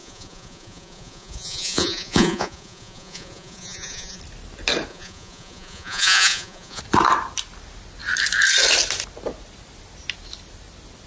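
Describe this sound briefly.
Small plastic containers being handled, with scattered sharp clicks and short scraping rustles.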